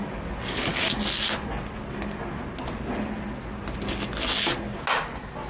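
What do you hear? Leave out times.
Chef's knife slicing through an onion on a plastic cutting board: a few slow cuts, each a rasping crunch, with two sharp knocks of the blade on the board.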